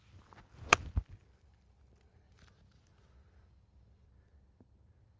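A golf wedge striking the ball on an approach shot of about 86 yards: one sharp click about a second in, with a dull thump just after it.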